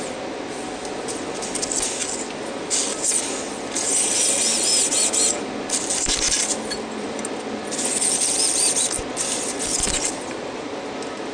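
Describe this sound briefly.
Corded electric hand drill boring holes through a steel bracket bar, running in repeated stretches with short stops between them as it moves from hole to hole. A few sharp knocks come in between.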